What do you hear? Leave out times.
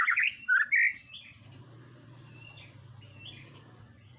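White-rumped shama singing in separate phrases.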